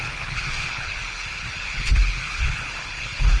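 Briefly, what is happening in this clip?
Water running steadily through a cave passage.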